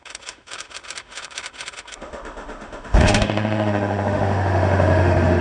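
A car engine cranking on the starter with a quick, even clicking beat, then catching a little over two and a half seconds in with a sudden jump in level and running on steadily.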